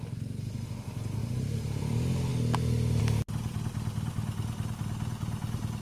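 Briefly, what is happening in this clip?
BMW R1200GS Adventure's boxer-twin engine, picking its way over rocks with short surges of throttle.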